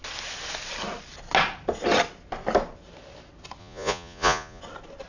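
Bubble wrap rustling as it is handled around a wooden picture frame, then a series of sharp clicks and knocks as the frame is handled and the metal tabs holding its hardboard backing are bent open.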